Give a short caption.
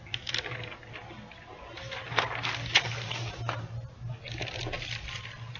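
Heat-transfer paper being handled and peeled back from a printed T-shirt: irregular rustling and crinkling of paper, in bursts, over a faint steady low hum.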